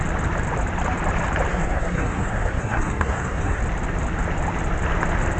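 Steady outdoor background noise with a low rumble of wind on the microphone and a few faint ticks.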